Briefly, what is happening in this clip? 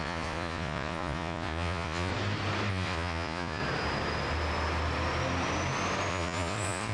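International Harvester diesel tractor engine running hard under full load while pulling a sled.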